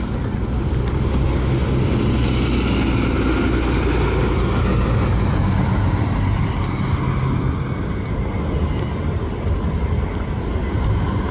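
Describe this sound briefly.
City transit buses running.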